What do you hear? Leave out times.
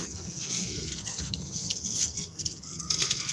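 Dry sand and crumbly sand-cement clumps being handled by hand.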